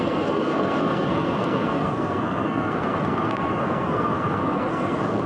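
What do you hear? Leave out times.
Steady rushing noise inside the cabin of the Shanghai Maglev train running near its top speed of about 430 km/h.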